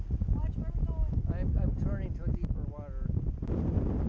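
Storm wind buffeting the microphone in a loud, continuous low rumble, with a person talking over it.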